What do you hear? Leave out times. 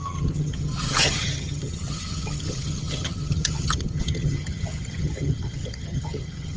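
Water sloshing and lapping over a low, uneven rumble.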